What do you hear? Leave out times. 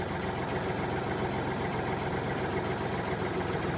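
Tractor engine running steadily at idle.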